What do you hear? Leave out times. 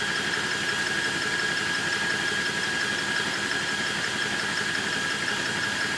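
Apolo 300 bar portable high-pressure air compressor running steadily under load, pumping a PCP air rifle up close to its full fill pressure, with a steady whine over the motor noise.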